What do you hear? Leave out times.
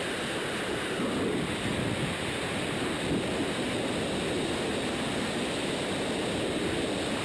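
Freefall wind rushing over a GoPro action camera's microphone during a skydive: a loud, steady buffeting that starts abruptly and holds throughout.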